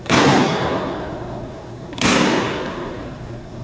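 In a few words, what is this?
impact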